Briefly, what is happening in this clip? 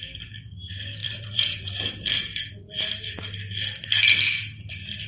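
Tablets rattling inside a small plastic pill bottle as a rabbit noses and pushes it around, in irregular clattering bursts.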